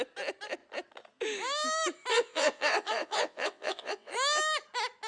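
Amazon parrot mimicking human laughter: quick runs of short ha-ha syllables, about five a second, broken twice by a longer drawn-out laughing call.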